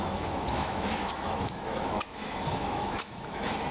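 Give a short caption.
A man chewing a mouthful of lobster tail meat.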